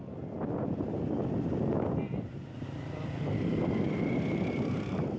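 Wind rushing over the microphone while riding a motorbike, with the bike's engine running underneath.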